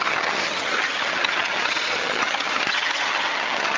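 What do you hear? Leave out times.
Steady hiss of many ice skates scraping and gliding on a hockey rink, with a few faint clacks of sticks and pucks.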